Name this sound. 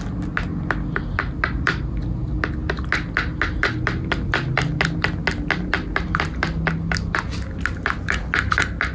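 stirring utensil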